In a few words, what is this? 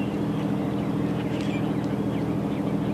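boat engine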